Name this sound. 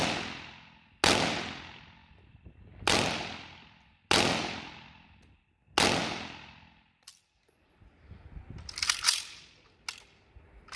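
rifle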